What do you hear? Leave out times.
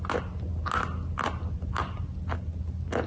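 A lump of chalk chewed close to the microphone.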